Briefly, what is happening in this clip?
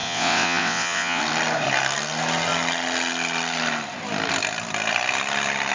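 Demolition derby car engines revving up and falling back again and again as the wrecked cars push against one another in a pile-up, over a steady rushing noise.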